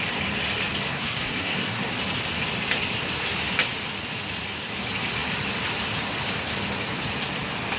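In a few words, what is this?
frying food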